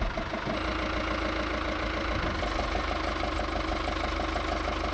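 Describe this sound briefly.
Telehandler's diesel engine idling steadily while its boom holds the tractor cab.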